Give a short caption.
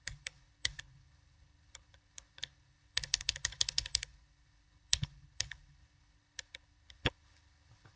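Sound test of unlubed budget linear mechanical keyboard switches, among them a Kailh Speed Burgundy and a Greetech Red GT02, in a VX5 Pro keyboard.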